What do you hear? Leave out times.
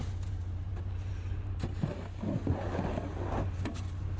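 A vehicle engine idles steadily, with irregular scrapes and thuds as a snow roof rake drags heavy wet snow across a pickup truck's roof.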